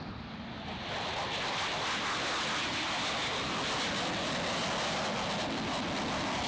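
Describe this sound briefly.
A Marine F/A-18 Hornet's two GE F404 turbofans at full power on climb-out after takeoff: a very loud jet roar with a rough crackle.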